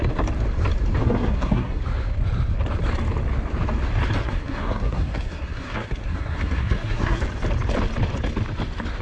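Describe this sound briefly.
Wind buffeting an action-camera microphone as a mountain bike descends a dirt trail. Tyres roll over dirt and gravel, and the bike rattles and knocks over rocks and roots.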